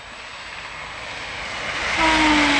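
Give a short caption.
East Coast express train passing through a station at speed.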